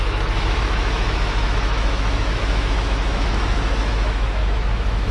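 Vintage farm tractor engines running close by, the nearest a green John Deere's: a loud, steady low rumble.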